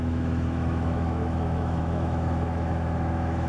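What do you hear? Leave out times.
Cessna 172's piston engine and propeller heard inside the cabin in cruise flight: a loud, steady drone with no change in pitch.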